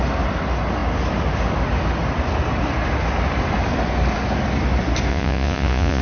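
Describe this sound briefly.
City street traffic: a steady low rumble.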